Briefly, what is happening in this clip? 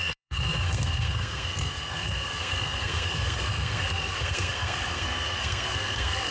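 Electric hand mixer running steadily with a high motor whine, its twin beaters whipping cold whipping cream and milk into chantilly in a stainless steel bowl.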